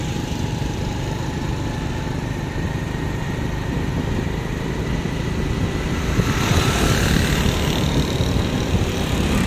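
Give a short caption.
Steady low rumble of a motor vehicle moving along a street.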